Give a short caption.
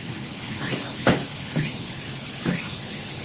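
Steady high-pitched insect chorus, with a few scattered short knocks.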